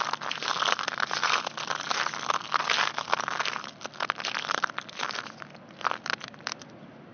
IJmuiden, Nederlands - Walking on shells
Walking on shells. It's an accumulation of Solen. It's the particularity of the Zuid-Holland beaches.